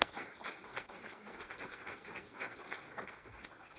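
Audience applauding, faint, with a few sharper claps close to the microphone at the start; the applause thins out toward the end.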